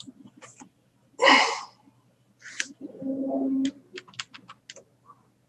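A person sighs heavily in frustration about one and a half seconds in, then gives a short low hum, amid faint scattered taps and clicks of a pen-tablet stylus.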